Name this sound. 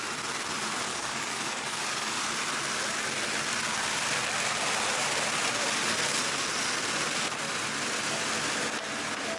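wind noise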